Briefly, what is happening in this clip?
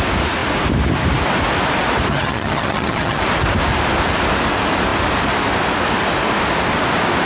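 Steady rushing of a fast mountain river's white-water rapids.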